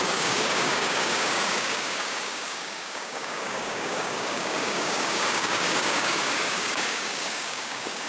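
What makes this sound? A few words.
surf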